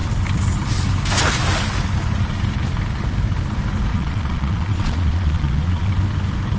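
Heavy rain falling, heard as a steady low rumble with a hiss above it; a brief louder rush of noise about a second in.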